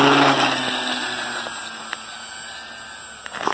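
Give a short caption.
RC Sport Cub model airplane's motor and propeller buzzing.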